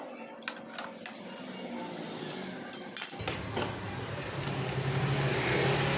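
Sparse metallic clinks of a hand tool working the bolts on a Honda Astrea Grand's magneto cover. A little over two and a half seconds in, a steady low rumble starts suddenly and grows louder.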